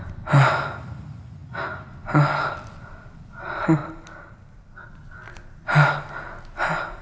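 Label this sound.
breathing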